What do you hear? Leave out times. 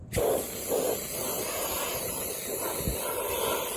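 Harbor Freight media blaster spraying abrasive through its nozzle onto a painted cast iron base.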